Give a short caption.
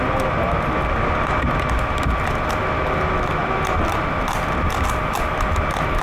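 3x3 Rubik's cube being turned quickly by hand through a PLL algorithm.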